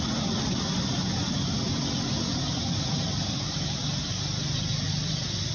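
Steady low engine rumble, unchanging, with a constant high-pitched whine above it.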